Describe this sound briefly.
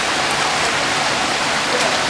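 Steady rushing of a waterfall and stream in the gorge below.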